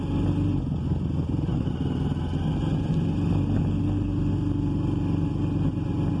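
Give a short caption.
Motorcycle engine running as it rides along a trail, its pitch rising and falling a little.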